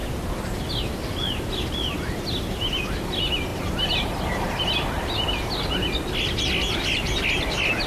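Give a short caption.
Dawn chorus of small birds.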